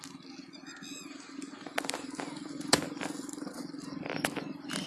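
A pile of burning matchsticks crackling with many sharp irregular pops, the loudest about three seconds in, over a steady low rumble of the flames.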